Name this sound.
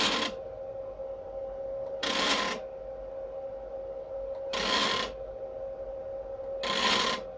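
stepper motor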